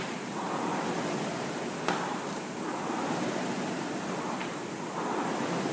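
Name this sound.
rowing machine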